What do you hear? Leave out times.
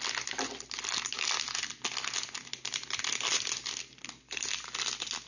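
Packaging crinkling and tearing in bursts as a blind-packed mini toy figure is unwrapped by hand.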